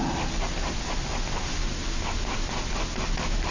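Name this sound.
pencil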